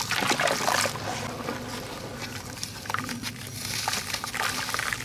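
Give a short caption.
Hands squeezing and crumbling soaked sand-cement lumps in a basin of water.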